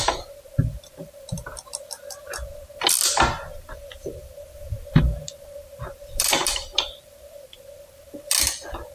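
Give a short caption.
Ratchet wrench clicking in short, irregular bursts, tightening down the fasteners of a freshly fitted e-bike rear hub motor.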